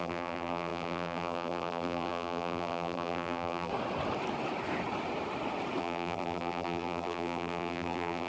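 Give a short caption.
A fast-flowing shallow river rushes steadily.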